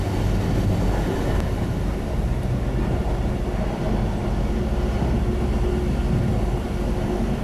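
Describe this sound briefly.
Pesa 218Mc diesel train running, heard from inside the passenger cabin: a steady low drone of engine and wheels on the rails, with no sharp clacks standing out.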